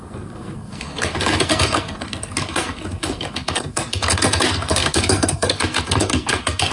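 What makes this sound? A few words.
computer keyboard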